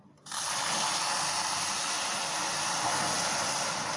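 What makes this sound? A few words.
boiling syrup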